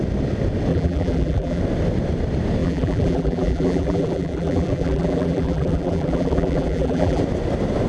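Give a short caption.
Steady wind noise rushing over a helmet-mounted microphone on a moving BMW F750GS motorcycle, with the bike's engine and tyre noise blended underneath at an even cruising pace.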